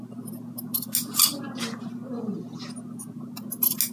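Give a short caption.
Scissors trimming the corners of a fabric necktie: scattered snips with a few sharp clicks of the blades.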